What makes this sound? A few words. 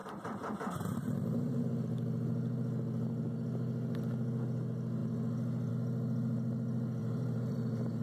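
car engine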